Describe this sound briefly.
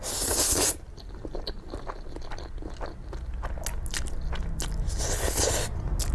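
Slurping fried instant noodles off chopsticks, two long slurps.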